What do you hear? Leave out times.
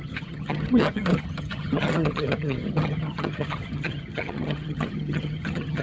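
Small boat afloat on the open sea.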